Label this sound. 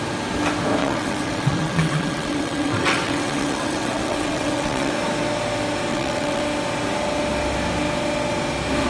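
stamping press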